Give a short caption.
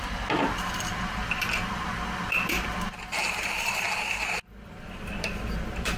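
Coffee beans rattling into a metal hand coffee grinder standing on a scale, among clinks and sharp knocks of cups, jars and kitchenware being handled.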